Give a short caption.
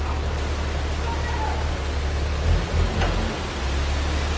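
Dump truck tipping a load of asphalt off its raised bed: a steady rushing of the material sliding and pouring onto the road, over the low, even hum of the truck's engine.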